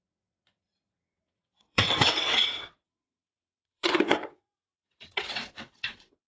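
Three short bursts of clattering handling noise from household objects, the last one a cluster of quick clinks.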